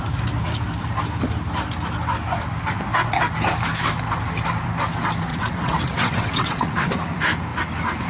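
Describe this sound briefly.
Dogs play-wrestling.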